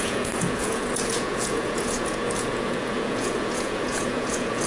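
Black roughneck monitor eating a whole mouse: irregular short, wet clicks and crunches from its jaws, several a second, over a steady background hiss.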